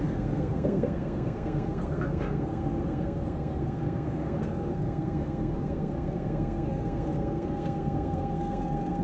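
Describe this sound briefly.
Interior of a Singapore MRT train pulling away and running between stations: a steady rumble of wheels on rail with a steady motor whine, growing slightly louder as it gathers speed.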